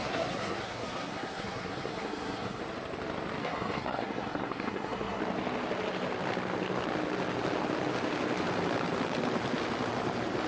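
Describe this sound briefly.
A mass formation of military helicopters of several types flying past overhead: steady rotor and turbine noise.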